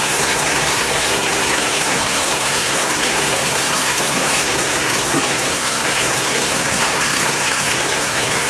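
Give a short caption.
Water from a bathtub faucet gushing steadily into a filling tub. A few brief knocks sound over it.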